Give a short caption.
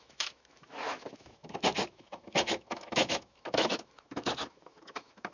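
Cordless drill-driver backing out the side-panel screws of a tumble dryer's sheet-metal cabinet, with metallic clinks. The sound comes as a rapid, uneven string of short bursts.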